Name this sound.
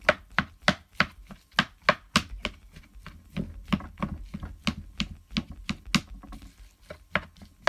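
rice paddle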